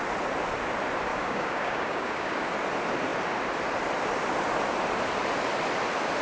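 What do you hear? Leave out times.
North Sea surf breaking and washing up a sandy beach: a steady rush of water that swells a little as waves come in.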